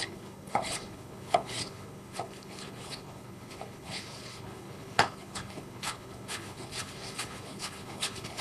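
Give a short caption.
Global G55 stainless steel chef's knife chopping tomato on a wooden cutting board.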